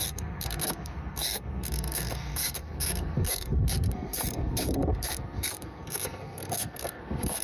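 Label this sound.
ratchet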